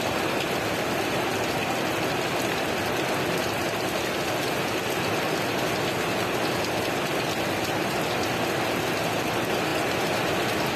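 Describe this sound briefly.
Heavy rain falling steadily, a dense even hiss of many drops with no thunder.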